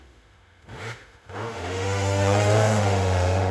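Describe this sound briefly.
Enduro motorcycle engine revving up and down hard as it is ridden through snow, with a few abrupt breaks.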